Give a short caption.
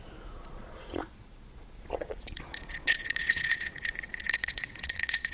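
Close-miked sips and swallows from a glass of water, with soft mouth sounds.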